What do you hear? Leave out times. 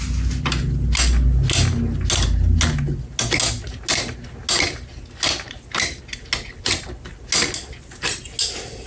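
Irregular light metallic clicks and taps of hand tools and small parts while the speedometer is worked off a Honda XL70 minibike's handlebar mount.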